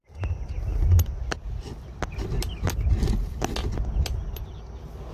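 Wind buffeting the microphone outdoors, a steady low rumble, with scattered sharp clicks and light rustling.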